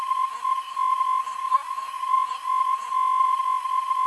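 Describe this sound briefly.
NOAA Weather Radio's 1050 Hz warning alarm tone.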